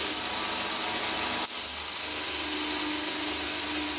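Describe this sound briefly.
Belt grinder running with a steel blank pressed against its abrasive belt: a steady rasping grind as the steel is shaped.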